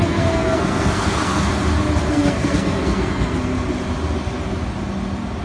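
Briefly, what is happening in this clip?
Adelaide 3000-class diesel railcar passing close by and pulling away.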